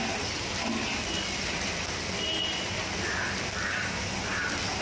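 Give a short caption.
Porottas frying on a hot iron tawa over a gas burner, a steady soft sizzling hiss, with a few faint clicks.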